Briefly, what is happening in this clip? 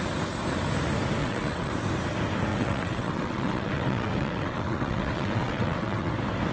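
Hose-fed gas blowtorch burning steadily.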